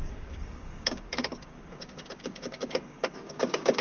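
Irregular light clicks and taps, several a second at times, from handling components inside a tower crane's switched-off electrical cabinet. A low rumble fades out in the first second or so.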